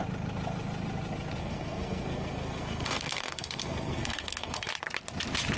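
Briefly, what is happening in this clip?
Car engine idling with a steady low hum.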